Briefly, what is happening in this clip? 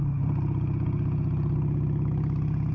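Harley-Davidson V-twin motorcycle engine running steadily at riding speed on a dirt road, heard from the rider's seat, with a few small changes in throttle along the way.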